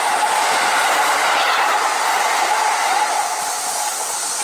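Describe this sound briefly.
Keikyu electric commuter trains running past: the rumble of wheels on the rails with a steady whine.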